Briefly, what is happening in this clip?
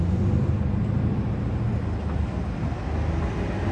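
Electric tram starting off and accelerating, its traction motors whining and climbing in pitch over a rumble of wheels on rails.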